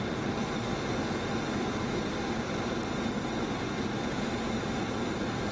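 Steady flight-deck noise of a Boeing 737-700 on approach: a constant rush of air with engine and air-conditioning hum, and a few faint steady tones above it.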